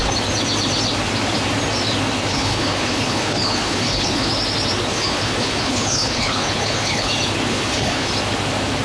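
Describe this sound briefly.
Songbirds chirping faintly over a steady background hiss.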